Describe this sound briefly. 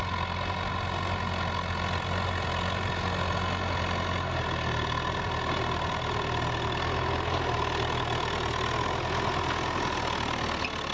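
Belarus MTZ-82 tractor's four-cylinder diesel engine running steadily.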